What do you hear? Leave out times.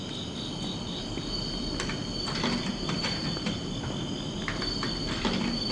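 Steady chorus of chirring insects.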